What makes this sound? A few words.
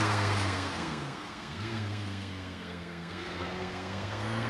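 race car engine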